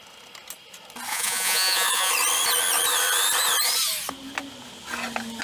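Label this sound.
drill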